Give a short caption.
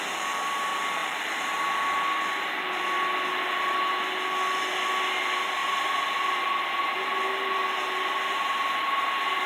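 Jet airliner engines running with a steady whine, heard played back through a screen's speaker.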